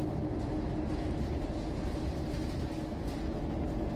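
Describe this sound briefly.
Scania K230UB single-deck bus heard from inside the cabin while under way: its five-cylinder diesel engine running steadily, with road noise and occasional short knocks and rattles from the body.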